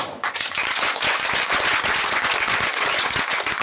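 Audience applauding at the end of a talk: a couple of single claps, then steady clapping from many hands starting about half a second in.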